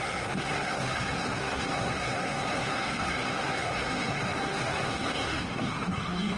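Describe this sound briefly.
Radio-controlled scale wheel loader running with a steady mechanical whine made of several held tones, and a few soft knocks as it works the soil.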